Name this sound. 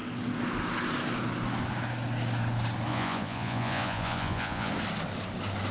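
airplane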